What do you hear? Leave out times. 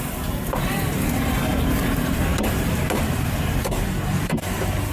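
Cleaver chopping grilled meat on a thick round chopping block: about five separate knocks, spaced out, over a steady low rumble of street traffic.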